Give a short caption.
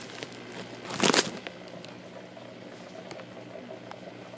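Aquarium air pump humming steadily while air bubbles through the water of a phytoplankton culture cup.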